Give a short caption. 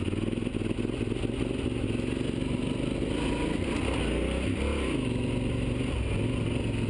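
Yamaha Super Ténéré's parallel-twin engine running at low revs while the motorcycle is ridden over a rough dirt trail, heard from the bike itself. The engine note shifts with the throttle.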